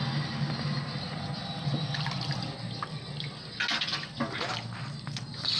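Splashing and dripping in shallow water as a hand works among submerged stones, with a sharp splash about three and a half seconds in and another near the end, over a steady low hum.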